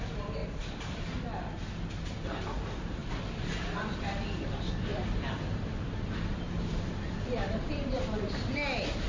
erkrath, einkaufszentrum, city center
lüftungsdröhnen, stimmen, schritte, durchsagen, morgens
project: social ambiences/ listen to the people - in & outdoor nearfield recordings